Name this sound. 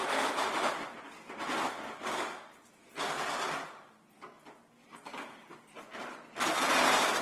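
toy wheels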